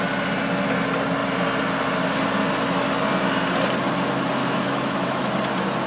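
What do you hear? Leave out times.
1980 Case 1845 skid-steer loader's engine running steadily under load while the loader pushes over a tree.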